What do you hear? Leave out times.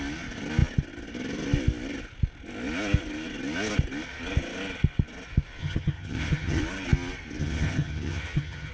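Motocross bike engine ridden hard, revving up and falling back again and again as the throttle is opened and closed.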